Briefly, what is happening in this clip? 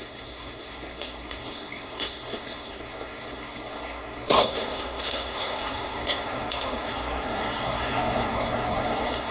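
Wood fire crackling in a metal retort, with scattered sharp pops.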